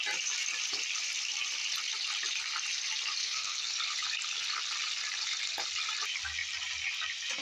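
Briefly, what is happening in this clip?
Chicken pieces frying in hot fat in a metal pan: a loud, steady sizzle that starts suddenly as the chicken goes in. A few light clicks come from a metal spoon against the pan.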